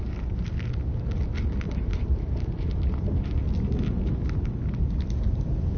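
Cats crunching dry kibble from a shared bowl: rapid, irregular crisp crunches over a low steady rumble.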